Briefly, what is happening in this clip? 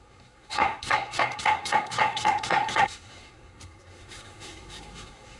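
Chef's knife cutting an onion on a cutting board.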